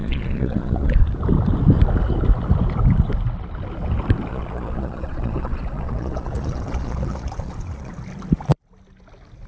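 Sea water sloshing and wind buffeting a camera held just above the surface: a steady rushing noise with low rumbles. It cuts out abruptly near the end, then returns quieter.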